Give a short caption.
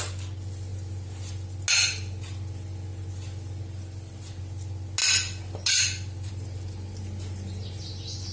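Sharp clinks of a metal utensil against a ceramic plate and the metal ring mould as grated cucumber is scraped off onto the salad.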